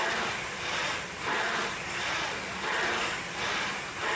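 Concept2 rowing machine's air-resistance flywheel whooshing with each drive stroke, a rushing sound that swells and fades about every second and a half, three times.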